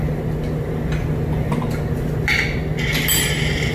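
Light clinks of metal and glass as a glass jar of cocktail cherries and a metal cocktail pick are handled: faint ticks, then two sharper clinks about two and a half and three and a quarter seconds in, the second ringing briefly, over a low steady hum.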